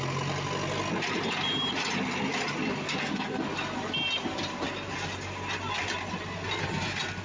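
JCB backhoe loader's diesel engine running steadily as the machine drives over a rubble road, with frequent sharp knocks and clatter from about a second in until near the end.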